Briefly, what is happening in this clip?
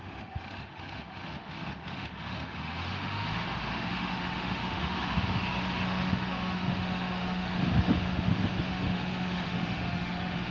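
Diesel farm tractor running under load while pulling a rotavator through dry soil: a steady engine note under the rotavator's churning.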